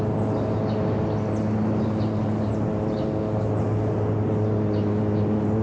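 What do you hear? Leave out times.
Electric motor and propeller of a homemade RC seaplane running in flight: a steady drone whose pitch steps up and down a few times.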